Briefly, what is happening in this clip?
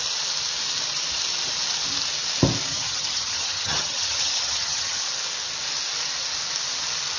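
Diced tomatoes, onions and cilantro sizzling as they fry in a pan while being stirred.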